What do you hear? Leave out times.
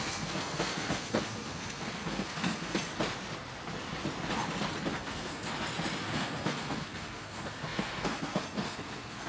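Freight wagons rolling past close by: a steady rumble of steel wheels on rail, with dense clicking as the wheels run over the rail joints.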